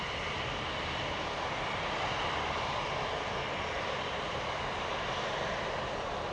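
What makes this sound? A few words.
aircraft engine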